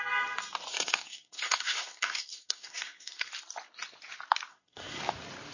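Dry leaves crinkling and crunching in quick, irregular crackles as pig-tailed macaques move and handle leaves on the ground, opening with a short squeal from a monkey.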